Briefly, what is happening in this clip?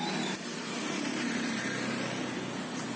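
Road traffic on a street, mostly motor scooters and cars passing.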